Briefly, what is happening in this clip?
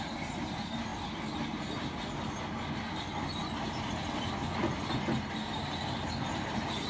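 Heavy crawler earthmoving machine running, its steel tracks squealing and clattering continuously over a dense mechanical din.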